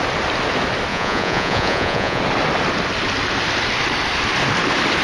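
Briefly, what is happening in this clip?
Steady wash of small waves in shallow water, with wind noise on the microphone.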